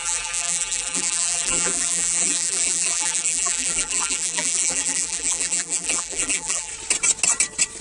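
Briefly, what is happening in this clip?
Boiled potato cubes and spice masala sizzling in a kadai.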